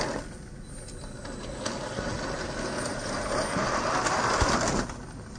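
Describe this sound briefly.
Traxxas TRX-4 RC crawler driving over a gritty rock slab.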